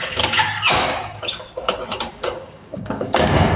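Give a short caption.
Handling noise: sweatshirt fabric rubbing and brushing against a phone's microphone as the phone is carried against the body, in irregular scuffs and knocks.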